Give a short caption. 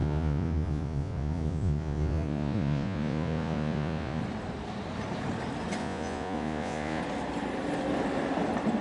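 Tram running on its rails.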